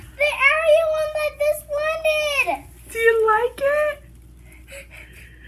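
A young girl's high-pitched wordless vocalizing: a drawn-out sound of about two seconds with the pitch gliding up and down, then a shorter one.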